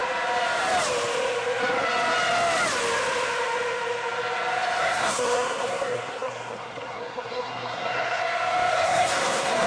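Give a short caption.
2007 Formula One cars' 2.4-litre V8 engines passing one after another at full throttle, about seven in all. Each pass is a loud, high engine note that drops sharply in pitch as the car goes by, with a rush of noise at the moment of passing.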